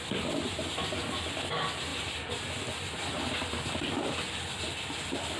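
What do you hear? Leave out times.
Cardboard box being opened by hand: cardboard flaps and packing tape rustling and scraping, with scattered sharp taps and knocks.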